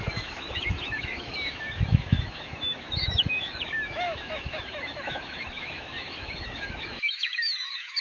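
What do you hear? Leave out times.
Spring wetland chorus of waterfowl and other birds: many short overlapping calls at once.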